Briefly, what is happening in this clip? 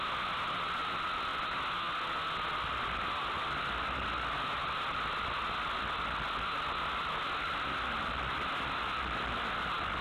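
Race car engine running hard under load, heard from inside the cockpit as a loud, harsh, heavily distorted sound that stays at an even level throughout.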